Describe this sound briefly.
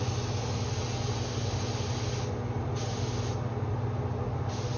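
Compressed-air paint spray gun hissing as it sprays.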